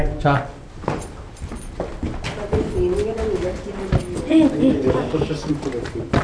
Valdidentro SO, Italia - stable stable
Bormio, Province of Sondrio, Italy, 19 August